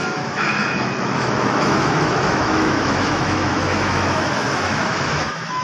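Loud rushing motor-vehicle noise that swells about half a second in and eases off near the end.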